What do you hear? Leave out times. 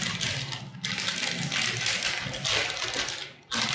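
Thin clear plastic packaging crinkling and rustling as hands handle it and work it off a car duster.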